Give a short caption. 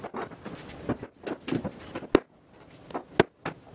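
Soft-faced mallet tapping a cherry board onto its domino tenons: a run of irregular sharp knocks of wood being struck, with a few quick flurries of taps.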